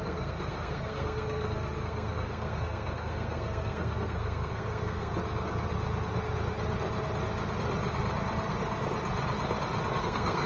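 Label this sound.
tractor engine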